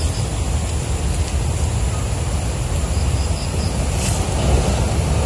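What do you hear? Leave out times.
Soft scraping and loosening of soil with a small hand tool, digging around a cassava root, over a low rumble. Faint insect chirps come in short runs of quick even pulses.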